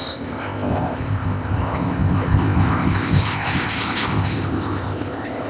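Loaded freight train of tank cars rolling past at close range: a steady rumble of steel wheels on the rails, with a brief high squeal just after the start.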